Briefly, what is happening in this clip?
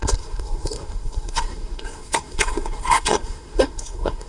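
Chewing and crunching chalk in the mouth, with irregular sharp crunches and crackles, and a metal spoon clinking against a glass bowl.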